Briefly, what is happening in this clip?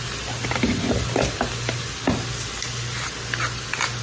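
Salt and pepper being ground over vegetables sizzling faintly in a pan.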